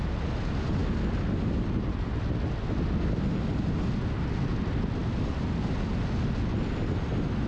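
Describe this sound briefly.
Wind rumbling on the microphone of a moving car, with road noise beneath.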